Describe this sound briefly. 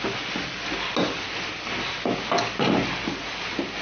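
Metal spoon scraping and knocking against an aluminium kadai as a capsicum and egg fry is stirred.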